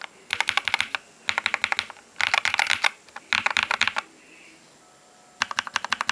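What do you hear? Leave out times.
Typing in quick runs on a Royal Kludge RK84 mechanical keyboard fitted with lubed Akko Radiant Red linear switches: rapid, subtle, clacky keystrokes, broken by a few short pauses.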